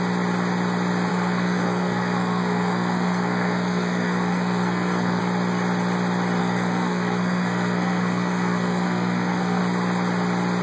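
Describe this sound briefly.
Aquarium pump running: a steady low hum under a constant hiss.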